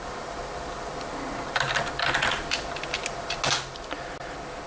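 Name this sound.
computer keyboard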